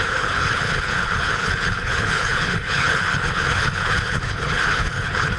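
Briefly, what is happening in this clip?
Motorcycle riding at steady road speed: the engine running evenly under a constant rush of wind on a helmet-mounted microphone.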